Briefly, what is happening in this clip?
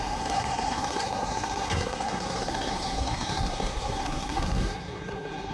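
Chainsaw running steadily.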